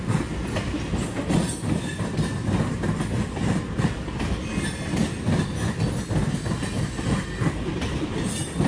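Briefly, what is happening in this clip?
Tank cars of a long freight train rolling past: a continuous rumble of steel wheels on rail, with frequent sharp clicks and clacks as the wheels cross rail joints.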